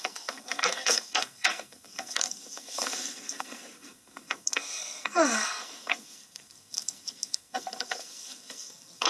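Light clicks and taps of small plastic toy figures being handled and set down on a hard surface, coming in scattered clusters and thickest near the end. About five and a half seconds in, a short falling voice sound.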